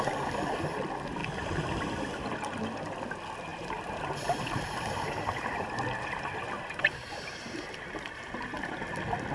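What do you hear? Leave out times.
Underwater ambience: a steady muffled rushing.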